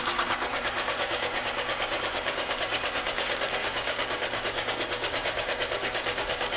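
Reciprocating power flanging machine running, its die hammering up and down at about eight or nine strokes a second over a steady motor hum, as a sheet-metal panel is fed through and bent up into a crisp 90-degree flange.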